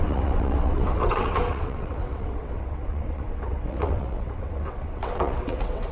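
Light knocks and scrapes from fitting a carbon fiber front lip spoiler to the underside of a car's front bumper by hand, the clearest about a second in and again past the middle, over a low steady hum.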